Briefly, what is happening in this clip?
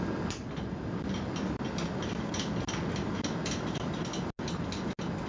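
Light metallic clicks and clinks of small parts and hand tools being handled at a workbench, over a steady background noise.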